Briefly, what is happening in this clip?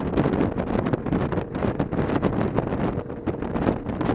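Wind buffeting the microphone of a camera on a moving motorcycle, gusting unevenly, with the motorcycle's engine running underneath.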